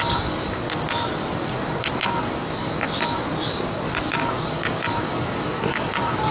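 Keys on a Samsung B310 button phone's keypad pressed one after another as a phone number is typed, each press a small click at an uneven pace. Crickets call steadily in the background.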